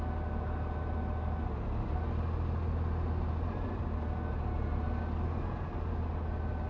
Ume. Holmsund Ferry Terminal. Ferry docking
Holmsund - Vaasa ferry docking and unloading.